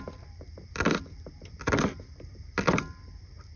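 Knife cutting through an onion, four slow cuts about a second apart.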